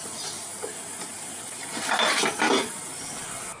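Packaging and parts being handled on a table: a brief rustle and clatter about two seconds in, then again half a second later, over a steady high hiss that stops just before the end.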